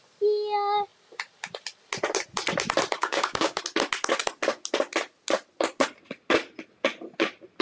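Tap shoes striking a wooden tap board in a tap dance: quick, uneven clicks, several a second, densest in the middle and thinning toward the end. They follow a child's short sung call at the start.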